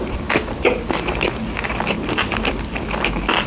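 Close-miked chewing of a sushi roll coated in fish roe: wet mouth sounds with irregular crunches and clicks, the loudest about half a second in and near the end.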